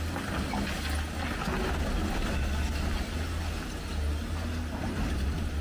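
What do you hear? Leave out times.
Hyundai crawler excavator's diesel engine running steadily at low revs.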